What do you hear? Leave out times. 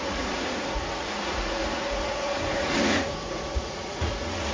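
Neato D7 robot vacuum running, a steady machine hum from its suction motor and brush.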